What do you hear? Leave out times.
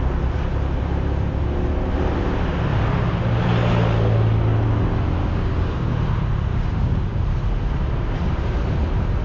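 Motorbike engine running steadily while riding along a highway, mixed with a heavy low rumble of road and wind noise and the traffic around it.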